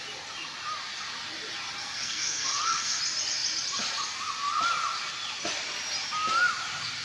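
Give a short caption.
Birds chirping over faint outdoor background noise.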